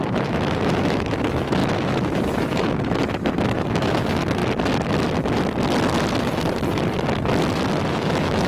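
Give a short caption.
Wind buffeting the camera microphone at downhill-skateboarding speed: a constant, steady rushing noise.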